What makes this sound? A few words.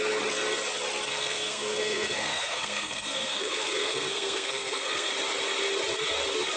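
jigsaw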